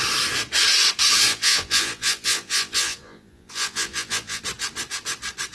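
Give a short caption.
Sandpaper rubbed by hand along the grain of a wooden salad bowl's bare underside, lightly taking off paint and marker marks.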